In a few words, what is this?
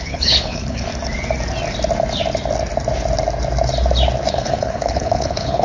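pouring water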